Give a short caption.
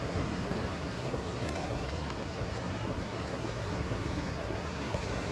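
Shallow river water rushing steadily over a stony riffle.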